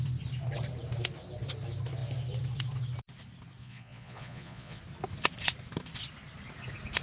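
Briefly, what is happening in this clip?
Scattered light clicks and taps.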